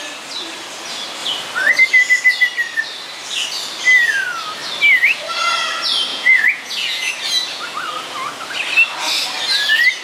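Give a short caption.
Snowy-crowned robin-chat singing: varied phrases of rising and falling slurred notes.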